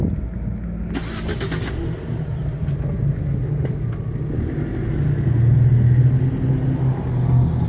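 Car engines running close by: a steady low engine note that grows louder from about five and a half seconds in, with a brief rush of noise about one and a half seconds in.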